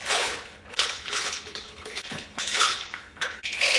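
Plastic supplement bottles being handled and opened: caps clicking and tablets rattling as they are shaken out into a hand, in a string of short clicks and rattles.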